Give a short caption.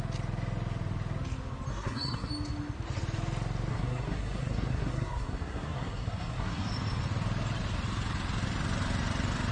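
Riding a motor scooter through town streets: the small engine running steadily under a heavy wind rumble on the microphone, with passing traffic.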